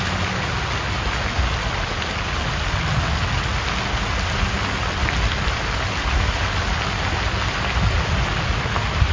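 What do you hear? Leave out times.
Pond fountain's water jet falling back onto the water: a steady splashing hiss, with an uneven low rumble beneath it.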